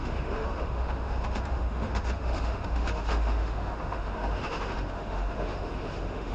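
Steady low rumble of a handheld microphone being jostled, with a cluster of light knocks and rattles in the middle as a metal-framed glass display counter is carried out.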